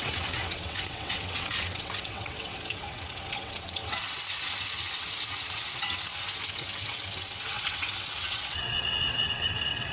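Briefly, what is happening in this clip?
Bacon frying in a pan, a steady sizzling hiss with light crackle.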